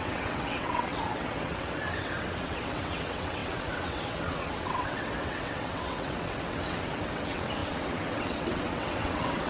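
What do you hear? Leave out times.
Steady high-pitched drone of insects in the trees and grass, with short bird chirps scattered throughout.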